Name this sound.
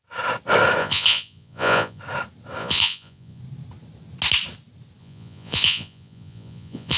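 click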